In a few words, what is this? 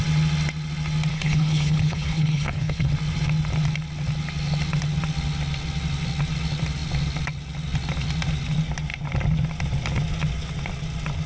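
tractor engine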